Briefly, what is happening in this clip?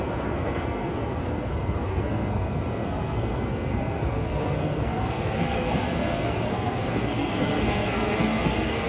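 Electric trains running past on rail: a steady rumble of wheels on track throughout.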